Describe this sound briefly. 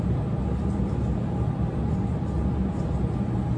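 Grooming scissors snipping through a bichon frise's curly coat, as faint scattered clicks over a steady low background hum.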